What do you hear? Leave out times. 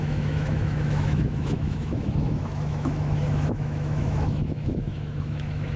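Motorboat engine idling with a steady low hum.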